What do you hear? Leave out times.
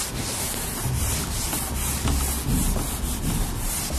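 A whiteboard eraser rubbing across a whiteboard in repeated wiping strokes.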